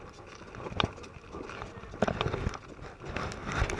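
Wind and water noise aboard a small sailboat under sail, buffeting the microphone. Several sharp knocks and clatters come from the boat and its rigging, the loudest about a second in and just past two seconds.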